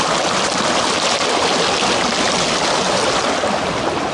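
Shallow river water flowing over and between rounded stones: a steady rushing wash that eases slightly toward the end.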